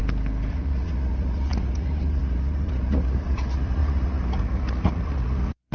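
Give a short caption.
Inside a car: a steady low rumble of engine and road noise.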